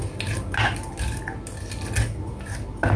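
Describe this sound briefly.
Metal spoon stirring a wet sambal in a wooden mortar, faint, with a few sharp knocks of the spoon against the wood.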